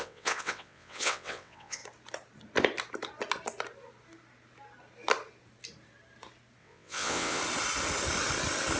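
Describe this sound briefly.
Slime being kneaded and pressed by hand: a string of sharp wet crackles and pops.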